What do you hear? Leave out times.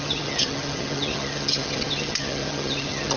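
Screwdriver clicking and scraping against metal as a ground-wire screw is turned down on the bus bar of a main electrical panel.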